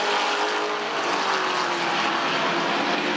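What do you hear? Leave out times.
Late model stock car's V8 engine running at speed on a paved oval.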